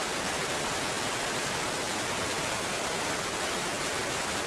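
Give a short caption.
Waterfall pouring over rocks and splashing into a pool close by, a steady, even rush of water.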